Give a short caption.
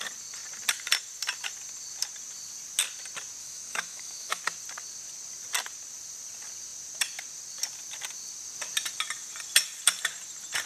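Tent pole sections clattering and clicking together as they are unpacked and fitted.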